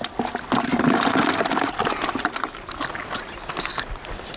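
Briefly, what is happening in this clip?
Caught roach splashing and flapping in water as they are handled.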